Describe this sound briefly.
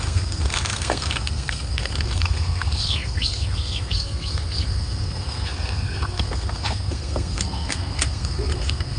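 Forest ambience: a steady high-pitched insect drone.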